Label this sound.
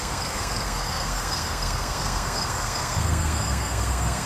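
insect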